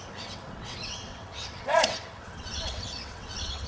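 Small birds twittering faintly in the background. There is one brief sharp pitched sound about halfway through.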